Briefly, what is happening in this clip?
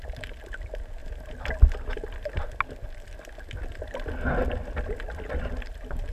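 Underwater sound as picked up by an action camera in its waterproof housing: a low muffled rumble with faint steady hums and scattered crackling clicks.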